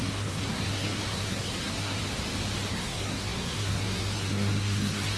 Bluff View, Glencoe, Missouri, USA - Bluff View
Symphony of cicadas, wind blowing through the trees, airplanes and murmurs